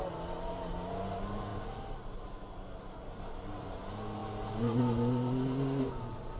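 Yamaha side-by-side UTV's engine heard from inside the open cabin while driving on dirt. It runs steadily, revs up and gets louder about four and a half seconds in, then eases off about a second later.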